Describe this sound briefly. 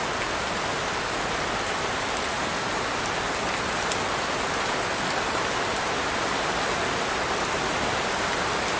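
Steady rain, an even hiss with a few faint drop ticks.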